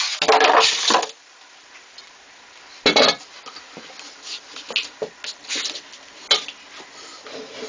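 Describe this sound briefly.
Styrofoam packaging rubbing and scraping in several bursts as a case trimmer is worked out of its foam insert.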